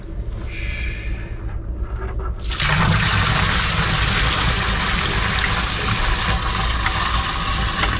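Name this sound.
sump pump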